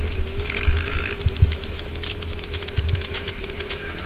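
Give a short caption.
Wind buffeting a helmet-mounted camera's microphone on a moving dirt bike, with several hard thuds from bumps in the rutted track and a steady tone underneath.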